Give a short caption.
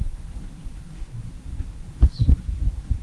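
Steady electrical hum from a sound system, with irregular low thumps and bumps from a handheld microphone being handled.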